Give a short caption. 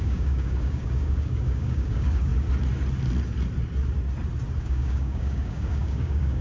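LVS-86K tram running along the track, heard from inside the car: a steady, loud low rumble of wheels on rails and running gear.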